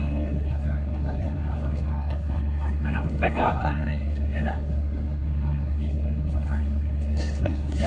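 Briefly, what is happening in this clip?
Indistinct voices of players and onlookers over a constant low hum.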